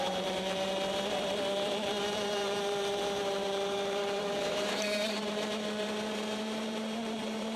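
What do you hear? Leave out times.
Racing kart's two-stroke engine, heard on board, running at high revs. The pitch climbs slowly as the kart accelerates.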